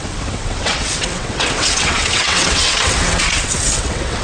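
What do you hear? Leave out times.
Irregular soft rustling and brushing as paper and felt etching blankets are handled.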